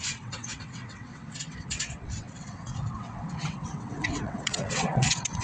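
A person bouncing and flipping on a trampoline: short rustling swishes from the mat and springs every second or two, coming quicker near the end.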